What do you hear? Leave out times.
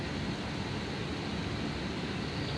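Steady low background rumble.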